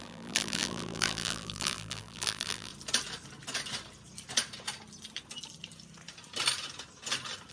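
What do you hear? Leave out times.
Iron hand water pump being worked.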